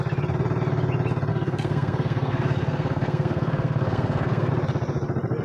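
An engine running steadily, with a fast, even pulsing beat.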